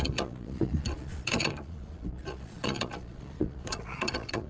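Scattered sharp metallic clicks and small clatters of a ratchet and socket and loose parts being worked by hand in a truck's engine bay, about eight of them at uneven intervals.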